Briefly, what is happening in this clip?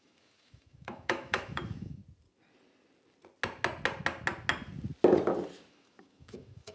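A chisel chopping into a maple board to flatten the ridge between two drilled holes. It makes several bunches of quick, sharp wooden knocks with short pauses between them.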